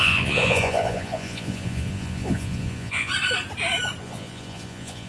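A rooster crowing, with clucking, in two bouts: one at the start and another about two and a half seconds in.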